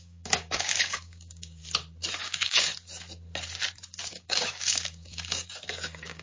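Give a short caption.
Clear plastic packaging bags crinkling and rustling as they are handled, in irregular bursts with short pauses and sharp crackles, over a steady low hum.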